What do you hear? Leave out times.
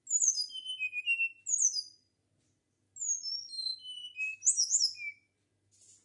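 Caged flycatcher (sikatan) singing.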